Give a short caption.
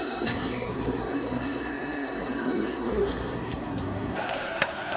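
Monoprice MP Select Mini 3D printer's stepper motors driving its axes, moving the build plate.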